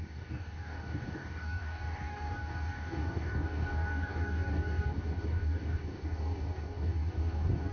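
Diesel locomotive engines running: a steady low rumble that grows louder as the approaching train's locomotive nears, with a faint steady whine above it.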